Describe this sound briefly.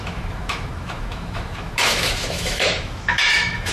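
Electric miter saw cutting a 1x2 board.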